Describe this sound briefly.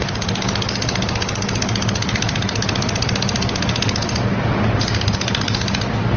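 Handheld fiber laser welder firing on stainless steel sheet: a rapid, even buzzing crackle over a steady low hum.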